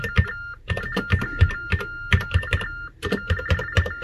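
Plastic keys clattering on an Ultratec Supercom TDD's keyboard while its speaker sends the typed characters as warbling beeps: two high tones alternating rapidly, the TTY's Baudot data signal. The beeps come in runs, broken by short pauses about a half and two and a half seconds in.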